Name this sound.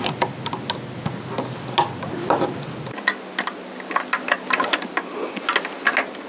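loom hook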